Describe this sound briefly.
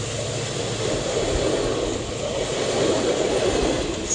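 Sleeper-class passenger coaches of an express train rolling past close by: a steady wheel-on-rail rumble that rises and falls as each bogie passes.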